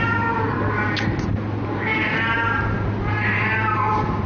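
Kittens meowing: three high, drawn-out meows, each just under a second long.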